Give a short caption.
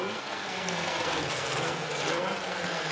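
Polaris Indy 500 snowmobile's two-stroke twin running and being revved up and down, its track spinning. The engine has just been brought back to life after years of sitting, with freshly cleaned carburettors.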